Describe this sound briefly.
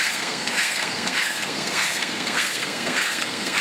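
Brauss automatic flatbed die-cutting machine running in production, its press and sheet transport clattering in a steady, rapid, even rhythm.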